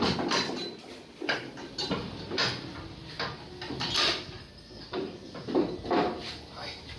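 Metal-on-metal knocks and clunks from a Suzuki car gearbox being handled and worked into place during installation. A quick run of knocks comes first, then single clunks every second or two.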